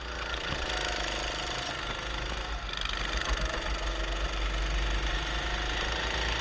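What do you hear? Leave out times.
Onboard sound of a racing kart's Honda 270cc single-cylinder four-stroke engine running under load. Its pitch falls and climbs again repeatedly as the driver lifts and reapplies throttle through the corners.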